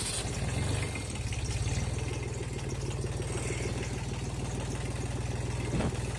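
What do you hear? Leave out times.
Sonalika DI 22 mini tractor's 20 hp diesel engine idling.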